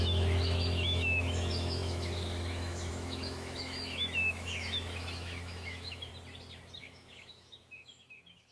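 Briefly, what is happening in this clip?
Birds chirping over a steady low hum.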